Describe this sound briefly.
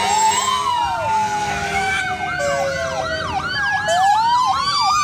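Several emergency-vehicle sirens from fire trucks and ambulances sounding at once, with overlapping rising-and-falling wails.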